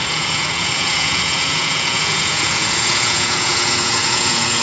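Radio-controlled rescue boat's propeller motor running steadily, with a constant high whine over the propeller noise.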